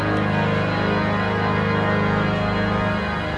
Organ in the Église Saint-Gervais-Saint-Protais, Paris. Binaural recording